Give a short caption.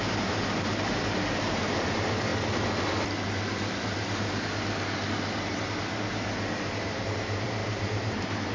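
Steady hum and hiss of room ambience, with a constant low machine hum under an even noise.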